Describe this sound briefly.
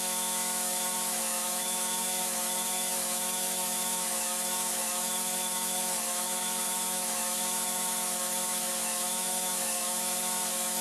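Echo SRM-2620 string trimmer's small two-stroke engine running steadily at one unchanging speed, a continuous buzz with a constant pitch.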